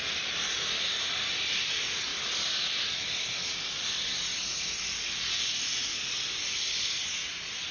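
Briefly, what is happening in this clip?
NSWGR 59 class 2-8-2 steam locomotive moving slowly with its cylinder drain cocks open, blowing out steam with a loud hiss.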